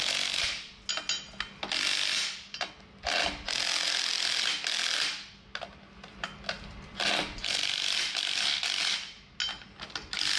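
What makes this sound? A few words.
ratchet wrench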